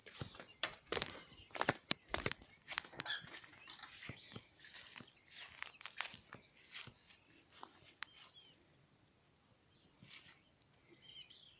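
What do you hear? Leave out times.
Knocks and footsteps of someone stepping out through a screen door and walking on sandy ground.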